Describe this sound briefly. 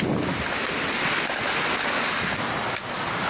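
Steady hiss of light rain on a tent mixed with pork sizzling in a small pan on a gas canister camp stove.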